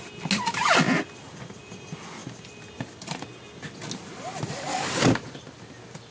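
Cardboard shipping box handled and turned over by hand, scraping and squeaking against a surface: a sharp click and a squeaky scrape about half a second in, then another squeaky scrape ending in a knock a little past four and a half seconds in.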